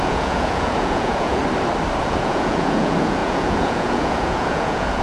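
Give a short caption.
Ocean surf breaking on a sandy beach, a steady wash of waves, with wind rumbling on the microphone.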